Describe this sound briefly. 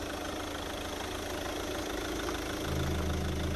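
Chevrolet Winstorm (Captiva) 2.0 VCDi four-cylinder diesel idling steadily with the bonnet open.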